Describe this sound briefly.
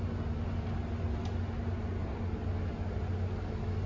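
Volvo B7TL double-decker bus's seven-litre six-cylinder diesel engine working hard at a steady cruise, a loud, even, low drone heard from inside the passenger saloon.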